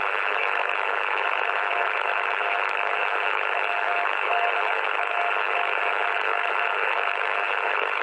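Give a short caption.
Yaesu FT-80C transceiver receiving in CW mode on 7.023 MHz: steady band noise and static from its speaker, with a faint Morse code tone keying on and off beneath it from time to time.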